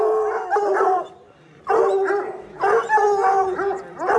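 A pack of tricolour Anglo-French hounds baying and yelping together, many voices overlapping, with a brief lull about a second in before they start again. This is the hungry pack's clamour as feeding time nears.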